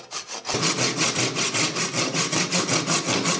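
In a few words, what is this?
power tools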